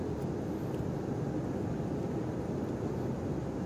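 Steady cabin noise of an airliner in flight: an even, deep rush of engines and airflow.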